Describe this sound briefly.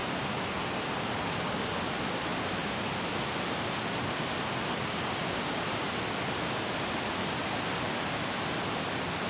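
Water pouring over a low weir, a steady loud rush.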